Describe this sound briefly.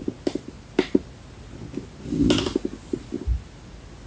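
Two British shorthair cats sparring on a fabric sofa: scattered faint clicks, taps and soft thumps as they paw and shift.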